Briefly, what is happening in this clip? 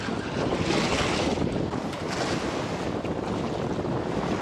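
Wind-driven waves washing up a sloping concrete reservoir bank, surging and splashing several times, with strong wind buffeting the microphone.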